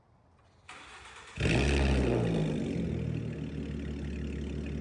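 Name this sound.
car exhaust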